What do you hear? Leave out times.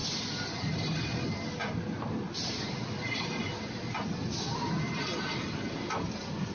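Kitchen towel and toilet paper production line running: a steady mechanical rumble.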